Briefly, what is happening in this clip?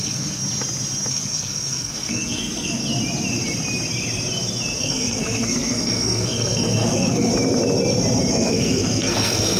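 Steady high-pitched insect drone.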